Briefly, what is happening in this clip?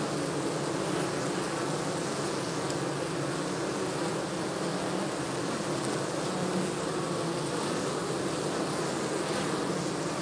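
Many honeybees buzzing at a busy hive entrance: a steady, dense hum of wings.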